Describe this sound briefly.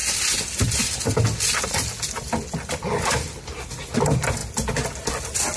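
Komondor dogs' paws knocking on a wooden platform and crunching through dry fallen leaves as they scramble and one leaps down.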